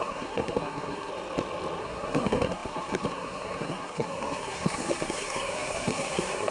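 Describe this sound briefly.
Wind and road noise on a bicycle-mounted action camera riding at race speed in a pack of road bikes, with frequent sharp clicks and knocks as the bike and mount jolt over the pavement.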